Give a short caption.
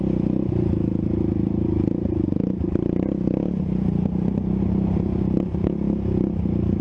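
Quad ATV engine running steadily under throttle, with rattling and clattering from the machine over bumps.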